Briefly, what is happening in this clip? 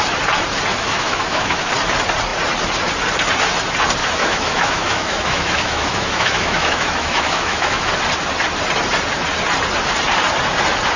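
Steady heavy rain falling, a dense hiss with scattered sharper drop splashes.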